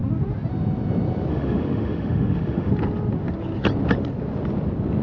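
Wind rushing over a camera microphone in tandem paraglider flight: a steady low buffeting rumble. A few sharp clicks or knocks come about three to four seconds in.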